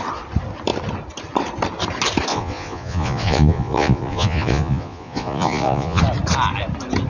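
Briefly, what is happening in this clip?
Tennis rally on a clay court: balls struck by racquets with sharp pops.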